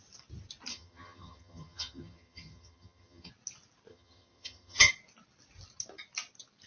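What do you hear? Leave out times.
A person eating with a spoon: soft chewing and scattered light clicks of the spoon against a plate.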